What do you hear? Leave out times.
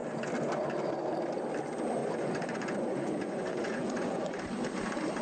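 A 5-inch gauge ride-on model Whitcomb locomotive running along its track, heard from on board as a steady, dense rumble of wheels on rail and drive, dipping briefly a couple of times.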